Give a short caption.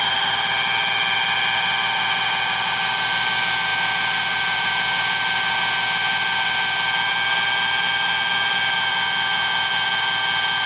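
Electric drill spinning a wind generator at about 1150 rpm.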